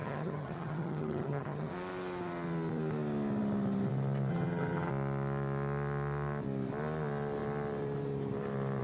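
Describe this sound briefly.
Honda Super Cub race bike's single-cylinder four-stroke engine at racing revs, recorded on board.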